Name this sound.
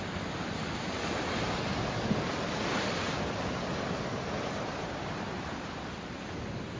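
ocean waves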